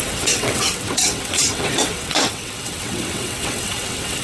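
A stirring spoon knocking and scraping against a cooking pan as frying onion, garlic and curry leaves are stirred: five sharp clinks in the first two and a half seconds, the last the loudest, then quieter.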